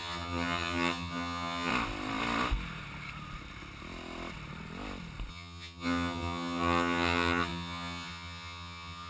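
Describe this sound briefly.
Dirt bike engine revving up and down in repeated bursts while riding a rough woods trail, with clattering from the bike over the ground. A single sharp knock.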